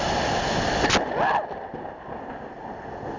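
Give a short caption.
Strong microburst wind gusts buffeting the microphone in a loud, steady rush.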